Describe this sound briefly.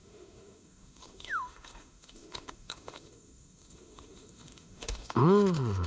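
Small clicks and rustles of a snakehead being unhooked with pliers and a metal lip grip.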